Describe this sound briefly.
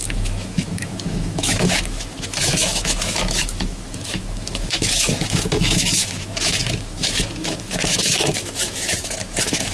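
Cardboard and a metal ruler being handled on a tabletop: irregular rustles, taps and scrapes as the cardboard strip is measured and folded, with a few dull thumps.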